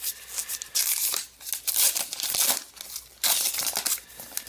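Foil-lined trading card pack wrapper being torn open by hand: crinkling and ripping in several short bursts.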